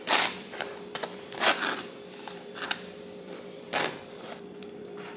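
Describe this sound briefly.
Table knife scraping cream cheese out of a plastic tub and spreading it on a bagel.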